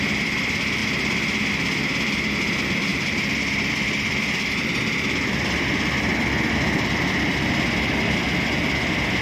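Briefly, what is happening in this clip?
Groundnut thresher running steadily and loudly, a constant mechanical drone with a shrill band running through it, as threshed peanut pods spill from its outlet chute into a tub.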